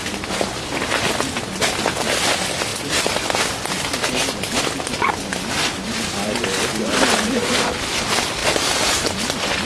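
Leafy coffee branches and dry leaves rustling and crackling in a dense run of quick, irregular snaps as the plants are pushed through and handled to hand-pick coffee cherries.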